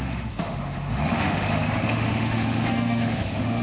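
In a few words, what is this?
diesel engine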